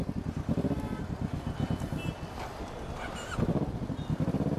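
Kawasaki inline-four sportbike engine running loud at low revs, its exhaust pulsing rapidly, with the note picking up briefly about three and a half seconds in.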